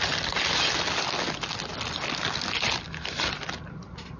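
Thin plastic zip-top bags crinkling and rustling as they are handled, with small clicks. The rustle dies down about three seconds in, leaving a few faint clicks.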